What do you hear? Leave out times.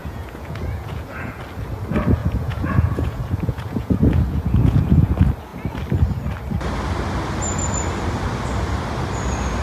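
Footsteps on a gravel path, irregular low thuds of walking.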